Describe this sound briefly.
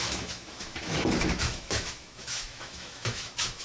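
Scattered light knocks and clicks.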